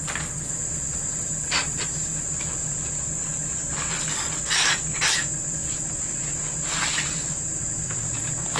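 Steady high-pitched chirring of crickets with a low hum underneath, broken by a few short knocks and clatters as the sword is handled and set into a bench vise, the loudest two close together about halfway through.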